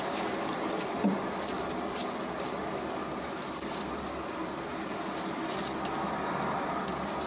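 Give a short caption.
Hens shifting about in a straw-filled wooden nest box: faint rustling and light scratchy clicks.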